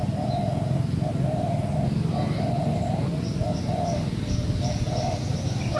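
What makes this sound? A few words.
bird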